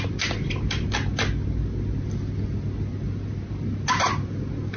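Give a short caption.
Repeated short kiss smacks on a cat's head in two clusters, over a steady low hum.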